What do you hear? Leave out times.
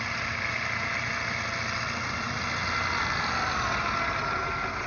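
Engine of a heavy tracked over-snow vehicle running steadily.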